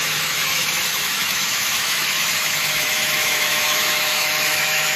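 N gauge model train running along the layout's track: a steady whirring noise with a low, even hum under it.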